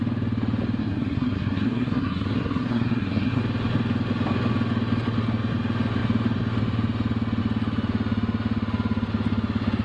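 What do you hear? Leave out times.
ATV engine idling with an even pulse.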